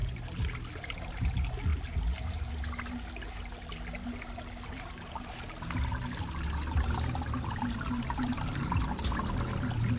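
Shallow stream water trickling over rocks, with small splashes and knocks as hands grope among the stones underwater, a little louder about six seconds in.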